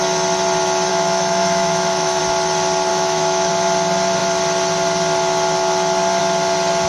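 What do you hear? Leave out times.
CNC 3040 desktop mill's 200 W spindle motor running with a steady whine of several pitches as it mills a copper-clad circuit board.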